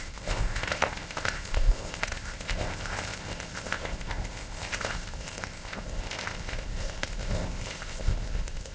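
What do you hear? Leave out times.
Hands squeezing and kneading chunks of gym chalk through thick chalk paste, the chalk crunching and crumbling in a dense run of small crackles.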